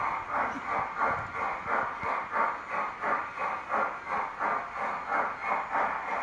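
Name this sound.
model train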